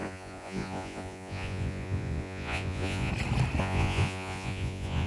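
A child's legs kicking and splashing in shallow sea water, irregular splashes over a steady low rumble of wind on the microphone.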